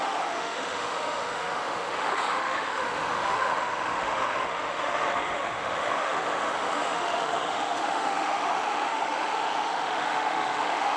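Radio-controlled model trucks running steadily, their motors and gears whirring with a slightly wavering pitch.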